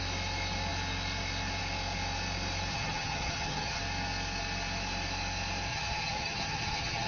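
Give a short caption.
Tormach 770 CNC mill cutting dry, its spindle driving a Superfly fly cutter across the face of a metal plate: a steady machining whir with a strong low hum.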